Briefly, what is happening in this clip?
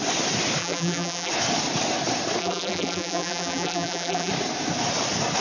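Snowboard sliding over packed snow: a steady scraping hiss.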